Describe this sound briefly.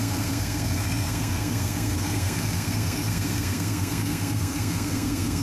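1987 Chevrolet square-body pickup's gasoline engine idling steadily with the radiator cap off. Air is coming up through the radiator coolant, which the owner fears could mean a bad head gasket or a cracked block.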